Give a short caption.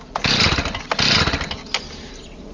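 Stihl chainsaw's two-stroke engine being pull-started: a few short pulls, a pause.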